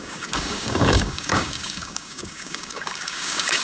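A largemouth bass being netted beside a kayak: a short splashing rush about half a second in, then sharp knocks of the net and gear against the hull, one just after and one near the end.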